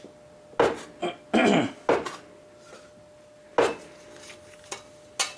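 A sheet-metal basket panel knocking and clanking against a bench vise as its bottom edge is worked by hand over a radius to bend it little by little. It gives a handful of sharp metallic knocks at uneven intervals.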